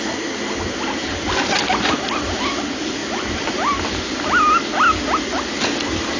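Guinea pig squeaking: a run of short rising squeaks, several of them held as brief whistles just after the middle of the clip. Two sharp taps cut through, the louder one about one and a half seconds in.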